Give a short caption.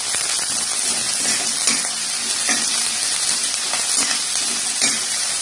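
Chopped onions sizzling in hot oil in a kadai, stirred with a steel ladle that scrapes and clicks against the pan now and then.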